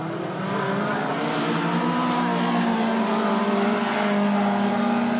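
Racing car engines running hard as cars lap a dirt track, the engine note fairly steady and swelling louder about a second in as the cars come closer.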